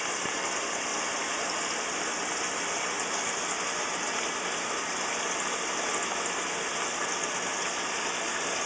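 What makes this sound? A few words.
aquarium equipment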